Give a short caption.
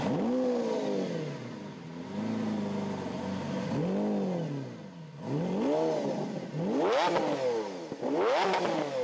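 Lamborghini Aventador LP760-4 Dragon Edition's 6.5-litre V12 starting: a short starter whine.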